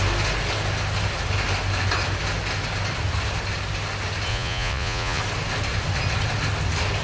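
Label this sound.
traffic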